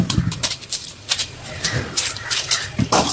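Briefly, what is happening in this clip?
Peeled cassava (tapioca) pieces knocking and clattering in a stainless steel bowl in a sink, a long irregular string of sharp knocks.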